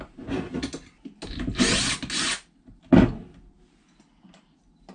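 Metal parts being handled on a wooden workbench: a few clicks, then a loud rattling, rasping burst lasting about a second, and a single heavy thump about three seconds in, followed by light clicks.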